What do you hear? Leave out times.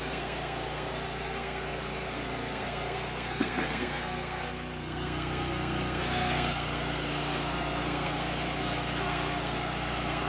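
Firewood processor's small engine running steadily while the machine feeds, cuts and splits logs, with a few sharp knocks of wood and metal.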